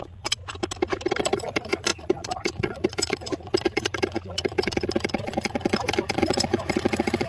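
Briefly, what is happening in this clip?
A hand ratchet clicking rapidly as a new sway bar link nut is run down on the front suspension.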